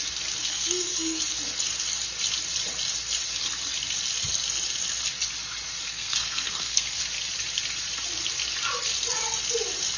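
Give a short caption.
Kitchen faucet running steadily into a sink, the stream splashing over an egg held under it.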